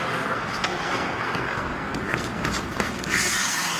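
Ice-hockey skate blades scraping and carving on rink ice, with a louder high hiss of scraping near the end.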